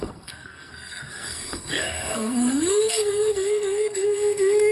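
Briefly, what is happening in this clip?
A child making a car-engine noise with his voice for a toy car.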